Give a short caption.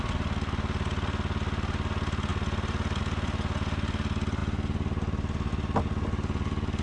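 Petrol engine of a portable bandsaw mill running steadily.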